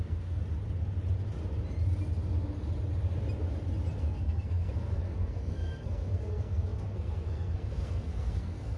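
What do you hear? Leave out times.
Union Pacific manifest freight train's autorack cars and boxcars rolling past close by, a steady low rumble of steel wheels on rail.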